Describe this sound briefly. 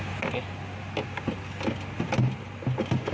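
Irregular clicks and knocks of a socket tool and hard plastic engine parts being handled.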